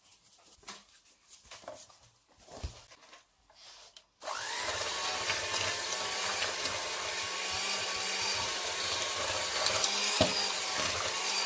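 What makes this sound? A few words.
hand mixer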